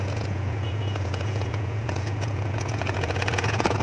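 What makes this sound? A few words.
spoon in bowl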